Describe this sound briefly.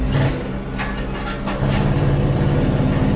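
Construction-site machinery.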